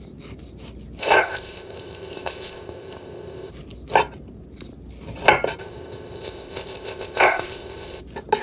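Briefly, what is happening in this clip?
Chef's knife slicing cooked beef meatballs on a wooden cutting board.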